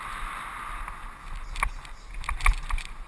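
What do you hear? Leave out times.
Mountain bike riding over dirt singletrack: a steady rushing of tyres and wind on the microphone that rises and falls with speed, broken by frequent rattles, knocks and low thumps as the bike hits bumps and roots.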